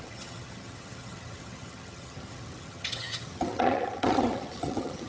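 A steady low hum that cuts off about three seconds in, then several clunks and clicks as a DI box and its cable jacks are handled and plugged in.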